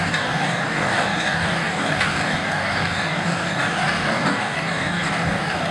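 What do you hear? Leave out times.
High-reach demolition excavator's diesel engine running steadily as it breaks down a concrete building, with a few scattered knocks and clatter of concrete debris.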